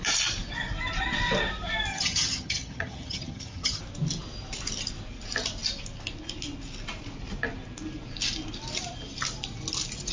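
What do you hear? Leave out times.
Spoon and fork clinking and scraping on ceramic plates as rice is served, with short clicks all through.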